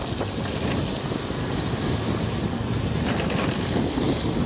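Wind buffeting the microphone of a phone filming from a moving vehicle: a steady rushing rumble, with road noise underneath.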